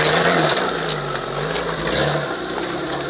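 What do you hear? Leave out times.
Engine of a small lifted off-road 4x4 revving in repeated bursts as it crawls over rocks.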